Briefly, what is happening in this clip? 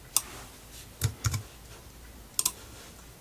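A quiet room with about seven short, sharp clicks from a computer mouse and keyboard, some single and some in quick pairs.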